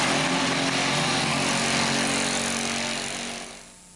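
Super stock pulling tractor's turbocharged diesel engine running hard under load as it drags the sled. The sound fades out about three and a half seconds in.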